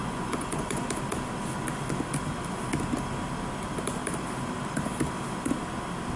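Computer keyboard being typed on: irregular single keystrokes with short pauses between them, stopping about a second before the end.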